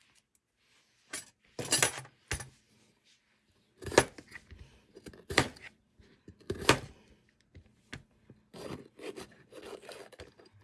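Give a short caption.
Kitchen knife cutting a green bell pepper on a plastic cutting board: irregular sharp knocks of the blade and the pepper on the board, with short scrapes in between.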